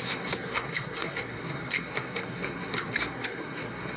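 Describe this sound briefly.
Close-up chewing of crispy fried chicken.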